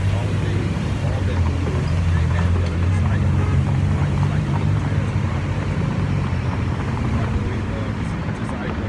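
Street traffic dominated by a box truck's engine running close by, a low steady hum that rises in pitch about two seconds in as the truck pulls away, then fades near the end.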